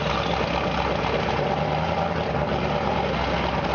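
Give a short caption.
Drag-race engines running at high revs during burnouts.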